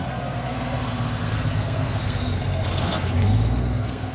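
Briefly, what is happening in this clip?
Heavy diesel semi-truck engines on a road. One truck pulls away through several gears.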